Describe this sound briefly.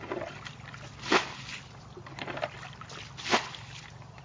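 Muddy water being bailed with a plastic bucket.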